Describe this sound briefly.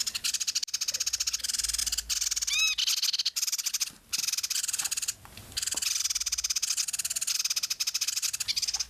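Several young caged songbirds singing and chattering continuously in rapid, harsh, high-pitched trills.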